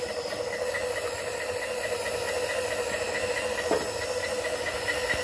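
A Bridgeport-type table power feed, fitted to a milling machine's knee, runs steadily as it drives the knee down. It gives a noisy, even whine with a fast regular pulsing over it, and a faint tick about four seconds in.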